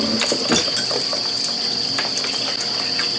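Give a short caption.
Light clicks and taps of chopsticks and a plate at a tabletop electric grill, over a steady high-pitched tone.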